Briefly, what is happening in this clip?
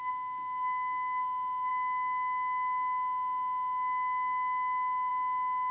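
Amstrad CB901 CB radio's loudspeaker sounding a steady, pure test tone: the demodulated modulation of a 100 microvolt signal-generator signal, heard while the receiver's FM detector coil is being tuned.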